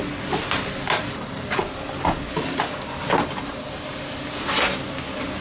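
About ten light, irregular knocks and clicks as a freshly cut loaf of bread and its slice are handled and shifted in a plastic bread-slicing guide.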